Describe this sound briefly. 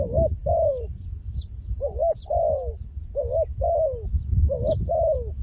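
Spotted dove cooing continuously.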